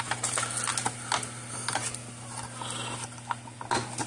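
Irregular small clicks and taps of a circuit board and its wires being pressed into place by hand in a plastic electric-fence-energizer housing, with one sharp click about three and a half seconds in.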